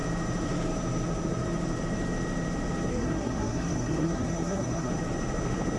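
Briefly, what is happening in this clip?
Helicopter running steadily: a constant low drone from the rotors with a steady high whine from the turbine above it.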